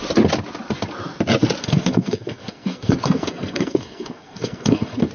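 Irregular hard knocks and clatter, a few every second.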